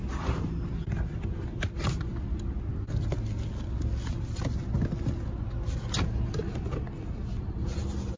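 Car engine idling, heard inside the cabin, with a few sharp clicks and knocks as things are handled. The sound cuts out abruptly near the end.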